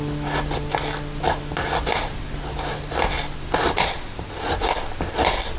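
Kitchen knife slicing garlic cloves on a wooden cutting board: a quick, uneven run of taps, about three or four a second, as the blade cuts through each clove and meets the board.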